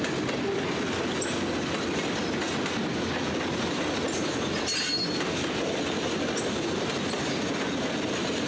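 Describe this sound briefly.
Railroad cars rolling past on the rails: a loud, steady rumble of wheels on track, with a few knocks and brief high wheel squeals now and then.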